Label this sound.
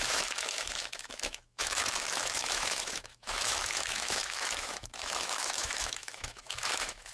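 candy wrapper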